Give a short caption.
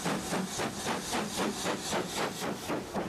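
Southern Railway U class 2-6-0 steam locomotive 31806 working hard with a heavy six-coach train.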